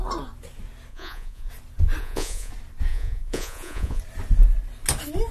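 Children play-fighting: a run of irregular thumps and knocks from bodies and feet hitting the floor and furniture. Short vocal noises come in near the end.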